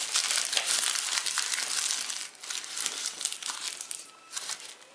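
Paper sweet wrapper crinkling as it is handled: dense crackling for the first two and a half seconds, then scattered crackles that die away near the end.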